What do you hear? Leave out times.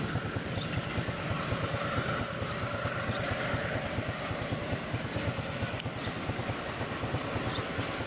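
A freight train passing close by: wagons rolling and clattering on the rails, with a few sharp clicks.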